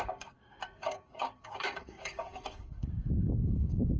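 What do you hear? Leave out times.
Needle-nose vise grips clicking and clinking against the steel parking-brake shoe hardware of a rear disc brake, a few sharp metal ticks at a time.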